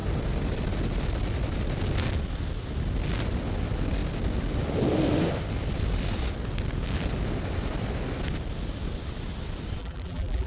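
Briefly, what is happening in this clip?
Skydiving freefall wind rushing over a helmet camera's microphone, a steady loud roar with a few brief gusts.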